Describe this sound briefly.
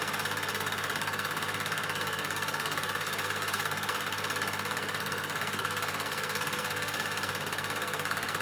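Bolex 18-3 Duo 8 mm film projector from 1970 running with a reel of film loaded, giving a steady, even mechanical running sound.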